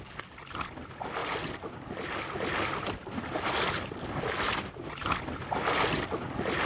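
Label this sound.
wading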